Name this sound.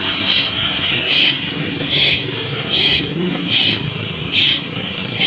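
vehicle engine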